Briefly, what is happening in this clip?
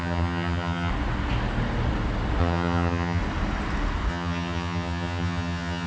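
A crane truck's diesel engine running steadily, keeping the boom's hydraulics powered while a steel column is lowered.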